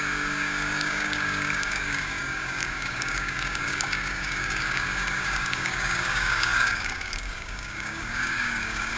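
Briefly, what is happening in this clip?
Snowmobile engine running under load through deep powder, its pitch rising and falling repeatedly as the throttle is worked, with a steady higher whine alongside.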